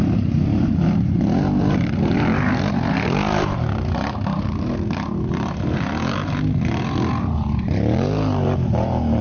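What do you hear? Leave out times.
ATV quad engine revving hard, its pitch rising and falling over and over as the throttle is worked.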